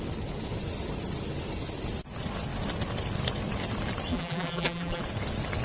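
A pot of rat curry cooking over an open wood fire: a steady sizzle with scattered crackling pops. The sound breaks off briefly at a cut about one and a half seconds in, and the pops come more often afterwards.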